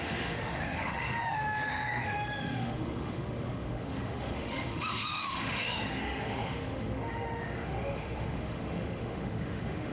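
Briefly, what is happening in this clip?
Roosters crowing.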